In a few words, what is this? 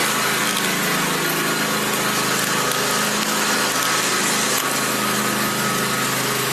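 lawn tractor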